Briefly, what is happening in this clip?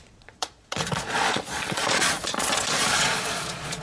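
Aluminium foil being handled over a roasting pan: a few scattered rustles and clicks.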